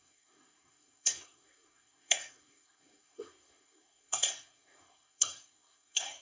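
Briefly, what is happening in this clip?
Computer mouse clicking.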